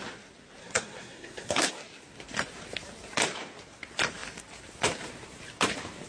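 Honour-guard soldiers' boots stamping on stone paving in a slow ceremonial parade march. Sharp, evenly spaced stamps come a little faster than one a second.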